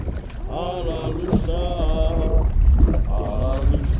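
Voices chanting in long held notes, about four of them, some sliding up at the start, over a steady low rumble.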